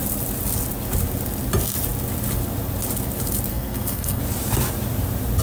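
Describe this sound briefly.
Soft clicks and taps of food being handled in a nonstick frying pan as an egg omelette is folded around sandwich bread, over a faint sizzle.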